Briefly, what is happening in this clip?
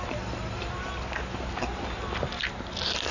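Close-miked chewing and biting of juicy grilled marinated lamb: wet mouth sounds with irregular sharp clicks, a few louder ones scattered through.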